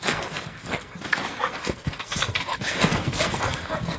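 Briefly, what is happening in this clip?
Chocolate Labrador puppy panting as its paws step and knock irregularly on a trampoline mat.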